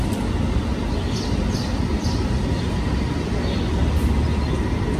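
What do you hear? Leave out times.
Steady outdoor background noise: a low rumble with a light hiss over it and no distinct events.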